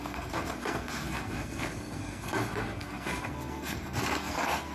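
Cardboard box being torn open and pulled apart by hand, rustling and ripping in irregular bursts, loudest about two and a half seconds in and again near the end.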